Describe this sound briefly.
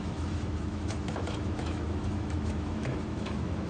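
Steady low hum of machinery.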